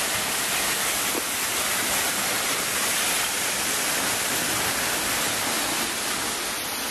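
Waterfall close by: a loud, steady rush of falling water.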